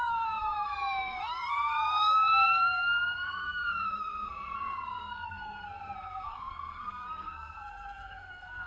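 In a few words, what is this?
siren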